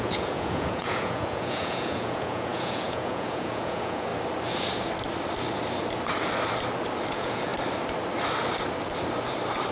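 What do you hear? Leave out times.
Screws being turned by hand with a screwdriver into freshly tapped holes in a cast-iron casting.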